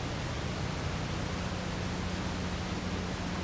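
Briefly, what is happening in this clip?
Steady hiss with a low hum underneath, unchanged across the title card and the exterior shot: the background noise of an old videotape transfer.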